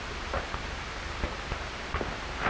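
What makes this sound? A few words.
film soundtrack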